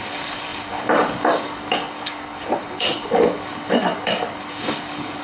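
A metal teaspoon clinking against ceramic bowls while sauce is spooned out: a string of light, irregular taps, the two sharpest about three and four seconds in.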